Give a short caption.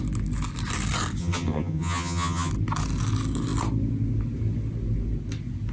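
Product packaging being torn open by hand.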